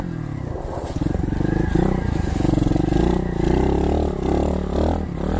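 Pit bike's small single-cylinder engine revving up and down as it is ridden over a dirt trail, the pitch rising and falling with the throttle.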